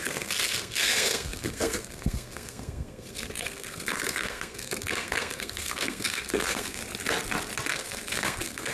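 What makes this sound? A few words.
plastic wrap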